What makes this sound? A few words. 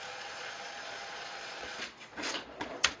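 plastic parts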